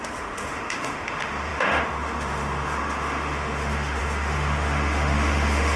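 A sharp click about one and a half seconds in, then a steady low machine hum that grows slowly louder, with a few light taps of paper handling before it.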